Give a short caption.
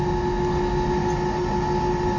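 Airbus A319-131 taxiing, heard from inside the cabin beside the wing: its IAE V2500 engines at idle give a steady hum with a constant whine over a low rumble.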